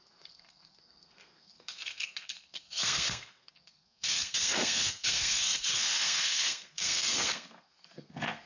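Compressed air blasting from an air tool attachment on the Mastercraft reel's hose, testing the newly connected line: a few clicks of the fittings about one and a half seconds in, a short burst of air at about three seconds, then four longer blasts one after another.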